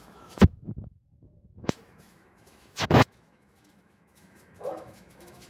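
Sharp, loud knocks about half a second in and again, louder and doubled, a little past the middle. Near the end, a single short bark from a Central Asian Shepherd (alabai) puppy.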